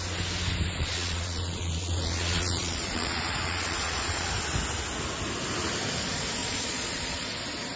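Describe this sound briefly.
Electric pressure washer spraying a fan of water over a car's paint and body panels: a steady hiss of spray, with a low hum through much of it.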